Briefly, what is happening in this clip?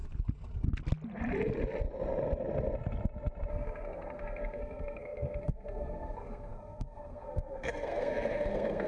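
Water rushing and bubbling around an underwater camera, over a steady hum from the boat's engine and propeller.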